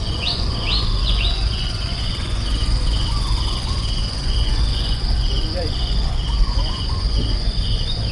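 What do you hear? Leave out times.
Insects calling from the trees: a steady high whine over a repeating, pulsing chirp.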